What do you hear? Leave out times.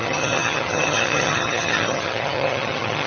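Wood lathe running with a steady motor hum while a hand-held chisel cuts the spinning wood blank. The cutting noise swells and fades in short passes as the tool is worked along the piece.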